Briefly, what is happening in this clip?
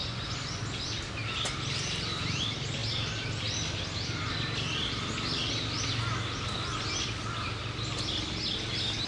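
Outdoor bird chorus.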